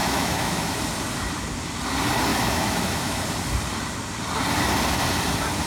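Air rowing machine's flywheel fan whooshing with each stroke, swelling and fading about every two and a half seconds, three strokes in all.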